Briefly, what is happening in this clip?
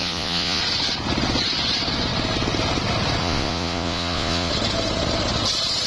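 Engine-driven homemade circular saw bench running steadily while its large blade rips a teak log lengthwise, a constant motor sound under a high sawing hiss.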